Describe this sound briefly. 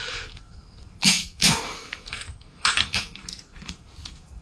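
Socket wrench ratcheting on the cylinder head stud nuts.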